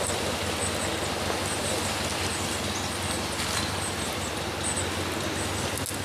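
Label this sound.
car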